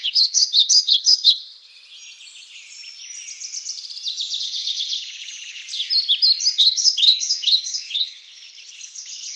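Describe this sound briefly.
A songbird singing.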